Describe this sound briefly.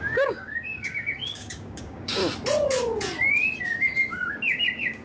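Caged white-rumped shamas (murai batu) singing in full voice. A continuous run of varied whistled phrases, many rising and falling, some dropping into deep swooping whistles, with sharp clicks scattered through.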